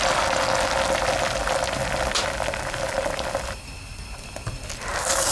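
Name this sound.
frying egg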